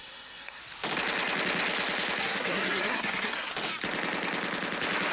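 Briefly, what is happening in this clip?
Rapid automatic gunfire in several long bursts.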